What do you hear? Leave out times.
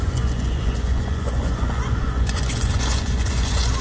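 Radio-controlled rock crawler with a Castle 2280kv brushless motor crawling over stones.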